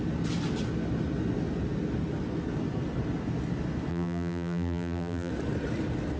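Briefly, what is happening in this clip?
Steady low rumble and hum of indoor background noise.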